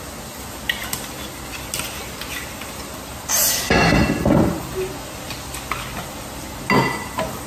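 Glass bottle being handled: a few light clicks, a short hiss, then a loud knock with a brief ring about three and a half seconds in, and a second knock about three seconds later.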